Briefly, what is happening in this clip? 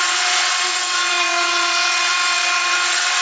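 Router motor on a homemade copy milling machine running steadily with a high whine, its bit hissing as it shaves a wooden lure blank.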